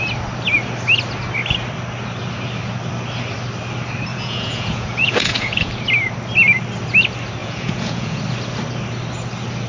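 A single sharp crack of a golf club striking the ball about five and a half seconds in, a tee shot on a par-3, with small birds chirping on and off around it.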